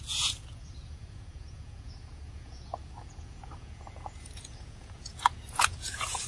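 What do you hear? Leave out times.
Scattered crunches and crackles from long-tailed macaques feeding and moving about on dry leaf litter, coming in short clusters, with a steady low rumble underneath.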